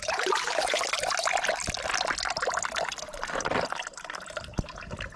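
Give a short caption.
Water pouring and trickling.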